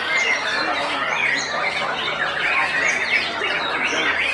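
White-rumped shama and other caged songbirds singing at once: a dense, unbroken chorus of overlapping whistles, chirps and squawky notes.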